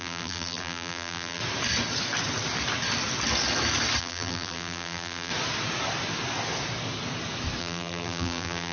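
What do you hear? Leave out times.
Numatic Henry cylinder vacuum cleaner running with a steady hiss through its bare metal wand.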